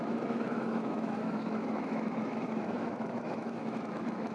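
Motorcycle engine running at a steady pitch while riding, over a dense rushing noise from the road and wind.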